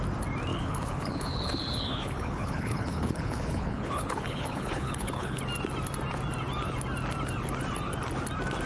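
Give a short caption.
Outdoor ambience that starts abruptly.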